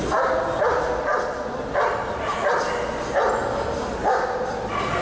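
A dog barking about eight times at uneven intervals, roughly one sharp bark every half second to a second, over steady background hall noise.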